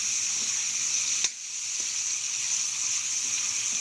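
Pork, shrimp, garlic and onion sizzling steadily in hot oil in a metal wok, with a few light clicks and one sharp click about one and a half seconds in.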